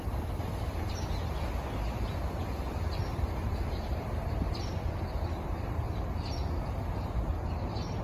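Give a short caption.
Outdoor ambience.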